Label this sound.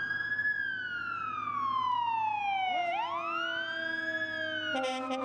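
fire truck siren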